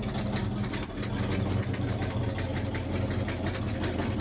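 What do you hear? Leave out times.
Inboard Chevrolet 350 small-block V8 engine of a Chris Craft ski boat idling steadily.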